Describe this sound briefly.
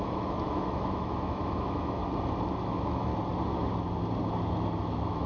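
1968 Corvette's 427 V8 with three two-barrel carburettors running under way.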